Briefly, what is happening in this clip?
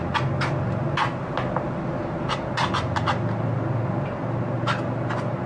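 Irregular light clicks and taps as a small plastic spatula works thick brownie batter in a metal baking tin, some coming in quick little runs, over a low steady hum.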